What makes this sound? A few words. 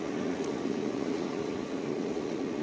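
subway train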